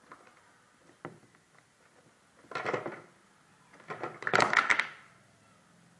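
Clear plastic jar and its snap-on plastic lid clattering as a palm squirrel pushes and pries at the lid. A short burst of rattling comes about two and a half seconds in, then a longer, louder clatter around four seconds in as the lid comes off and drops. Light scattered ticks come in between.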